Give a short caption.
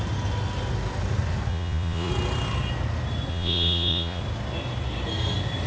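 Busy urban road traffic heard from a moving two-wheeler: a steady low rumble of engines and road noise.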